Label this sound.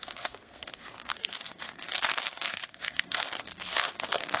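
card pack wrapper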